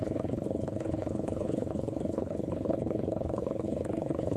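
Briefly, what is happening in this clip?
Motorcycle engines idling steadily.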